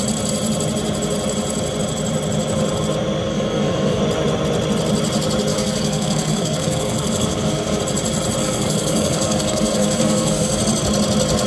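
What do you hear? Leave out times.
Wood lathe running steadily while a bowl gouge cuts the bottom of a spinning Goncalo Alves bowl, peeling off continuous shavings.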